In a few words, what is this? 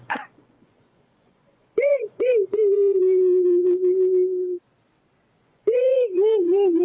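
human voice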